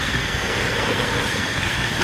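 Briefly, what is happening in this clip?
A thin stream of liquid trickling into a clay pot over a steady low outdoor hiss, with a few faint light clicks.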